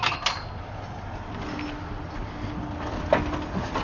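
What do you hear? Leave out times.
Scattered metal clanks and knocks from scrap being handled and unloaded.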